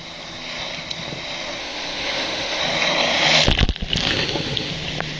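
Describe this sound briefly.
Jet ski engine running on the water, growing louder as it comes close.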